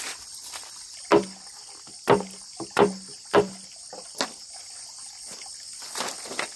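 Four sharp strikes of a tool into wood or bamboo, the first three about a second apart, then a fainter knock; each strike has a brief low ring. A steady high drone of insects runs underneath.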